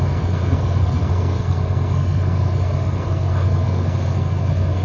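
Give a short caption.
Hitachi EX200 hydraulic excavator's diesel engine running steadily under working load as the machine digs and swings.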